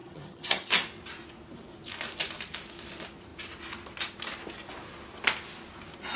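Blue painter's tape being peeled off a wall and crumpled in the hand: several short rips and crinkles, with a longer crinkling stretch about two seconds in.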